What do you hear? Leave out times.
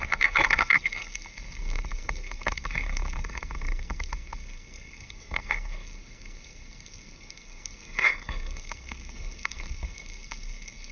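Underwater sound during a freedive: a steady crackle of sharp clicks, with swells of rushing water noise from the diver's movement.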